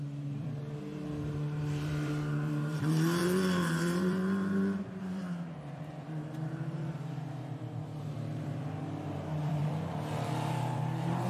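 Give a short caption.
Racing car engines at speed: a steady engine note under cars passing and revving, the pitch rising and falling several times.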